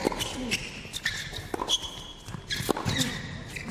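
Tennis ball struck by rackets and bouncing on an indoor hard court during a rally: a series of sharp, irregularly spaced pops.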